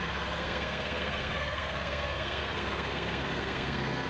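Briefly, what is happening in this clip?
Farmtrac 6060 tractor's three-cylinder diesel engine running steadily under load as it pulls a disc harrow through soil.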